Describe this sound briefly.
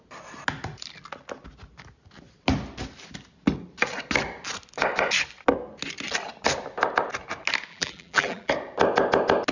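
A run of kitchen food-prep sounds.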